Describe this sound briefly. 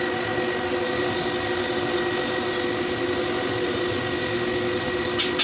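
Pillar drill press motor running steadily with a steady hum.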